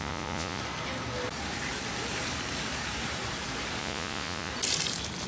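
Wet city street ambience in the rain: a steady wash of traffic and rain noise, with a brief hiss about four and a half seconds in.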